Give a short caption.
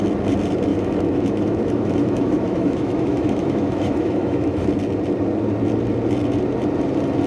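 Car engine and tyre noise heard from inside a moving car, steady throughout, with the engine note rising and falling as the car speeds up and slows through the curves.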